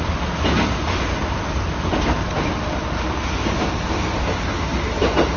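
Passenger train running at speed, heard from inside the carriage: a steady low rumble with a few sharp clicks of the wheels over rail joints.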